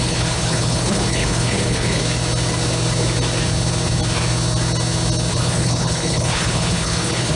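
Steady low electrical mains hum with faint room noise and no speech.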